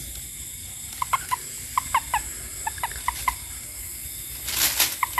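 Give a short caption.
Frogs calling.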